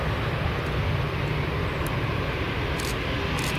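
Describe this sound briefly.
Jet airliner engines running, a steady rumble with hiss.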